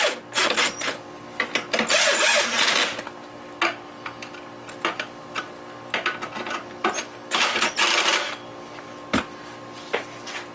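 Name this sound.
cordless drill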